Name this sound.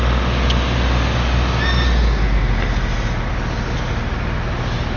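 diesel engine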